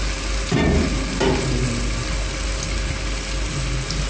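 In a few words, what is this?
sizzle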